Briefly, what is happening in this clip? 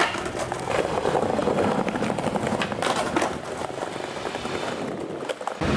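Skateboard wheels rolling on paving tiles.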